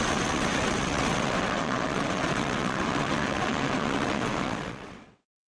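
Steady rushing noise of aircraft running on an airfield, with a faint high whine over it; it fades out about four and a half seconds in.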